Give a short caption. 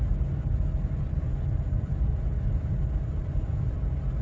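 Container ship under way, its engines making a steady low rumble with a faint steady hum above it.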